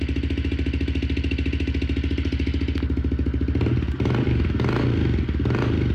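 A Honda CRF110F's small air-cooled single-cylinder four-stroke engine idles steadily through an FMF slip-on exhaust, with exhaust leaking out of the slip-on joint, which has no clamp. Over the last couple of seconds the engine gets louder in three surges.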